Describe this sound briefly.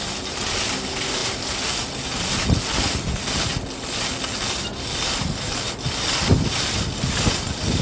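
Hoist chain and the metal launcher hardware clicking and rattling as a Rolling Airframe Missile is lowered into its launcher, with wind on the microphone. There are a few heavier low thumps.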